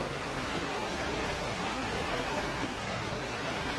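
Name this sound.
waterfall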